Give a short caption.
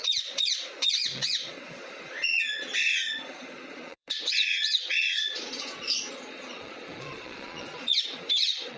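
Aviary parrots chattering and squawking: rapid strings of short, high-pitched chirps and squawks, coming in clusters with short pauses between them.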